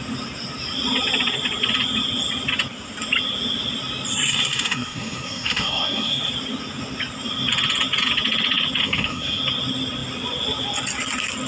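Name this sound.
insects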